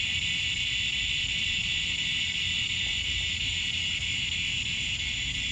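A steady, unbroken, high-pitched chorus of insects.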